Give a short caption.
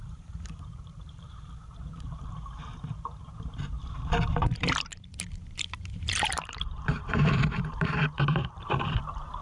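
Water sloshing and gurgling close to the microphone over a steady low rumble.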